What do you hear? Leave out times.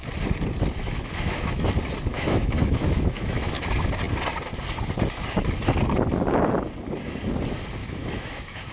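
Wind buffeting an action camera's microphone on a downhill mountain bike at speed, with the tyres running over dirt and loose gravel and many short knocks and rattles from the bike over rough ground.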